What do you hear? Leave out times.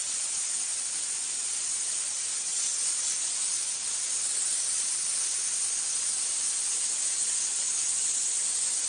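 Steady high hiss of a simulated Nano 2000 metallographic polisher, its spinning wheel running with a metal specimen held against it during a polishing phase.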